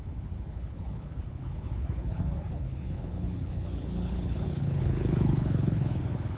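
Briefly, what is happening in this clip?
Motorbike and car traffic on a narrow city street.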